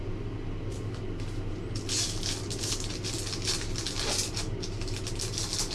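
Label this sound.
foil wrapper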